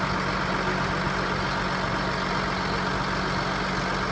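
John Deere 7810 tractor's six-cylinder diesel engine idling steadily.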